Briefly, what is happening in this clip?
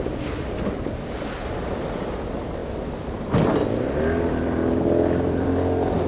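Evinrude 50 outboard motor on a small jon boat running at speed through choppy water, its pitch wavering a little, over the rush of water and wind.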